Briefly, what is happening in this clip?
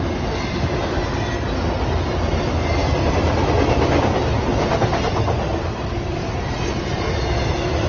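Double-stack intermodal freight cars rolling past close by: a steady noise of steel wheels on rail.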